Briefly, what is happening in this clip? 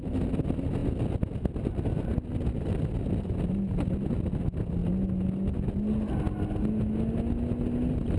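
Honda S2000's four-cylinder engine pulling hard under load, its pitch rising and falling again and again as it accelerates and lifts off.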